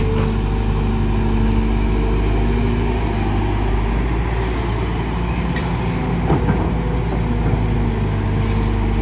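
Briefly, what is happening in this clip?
Kobelco SK210HD crawler excavator's diesel engine running steadily under load as the machine digs and swings, with a few sharp knocks.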